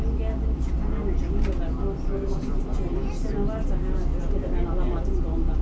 Soundscapes > Urban
AMBTran UBahn Subway Wien Ambience Walla Conversation Trainsounds Vienna
subway ride in vienna, wagon full of people recorded with 2 x Clippy EM272 + Zoom F3
Trains, Subway, Walla, Vienna, Public